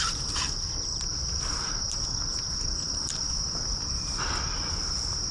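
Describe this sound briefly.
Steady high-pitched trilling of insects such as crickets.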